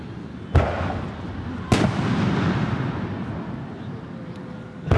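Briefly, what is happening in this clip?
Aerial fireworks shells bursting.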